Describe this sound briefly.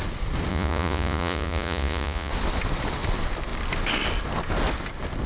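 Strong wind buffeting the microphone of a motorcycle riding through a rainstorm: a steady low rumble over the hiss of rain and spray off the wet road.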